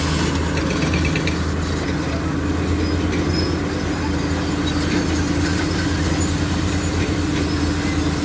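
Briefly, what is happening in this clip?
Komatsu D85SS crawler bulldozer's diesel engine running steadily as the dozer pushes rock and soil.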